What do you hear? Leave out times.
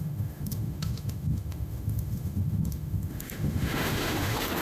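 Wood campfire burning with faint, sparse crackles over a low rumble.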